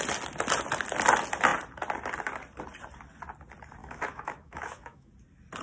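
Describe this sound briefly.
Thin clear plastic packaging crinkling and rustling as it is handled and pulled apart.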